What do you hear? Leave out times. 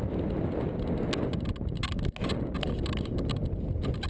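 Strong wind buffeting the microphone, a dense low rumble, with irregular clicks and knocks scattered through it.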